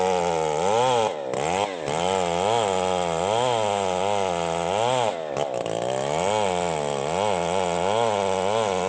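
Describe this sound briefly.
Stihl chainsaw ripping lengthwise through a coconut palm trunk, running under load throughout.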